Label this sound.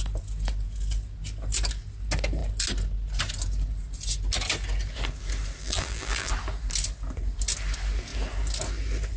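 knocks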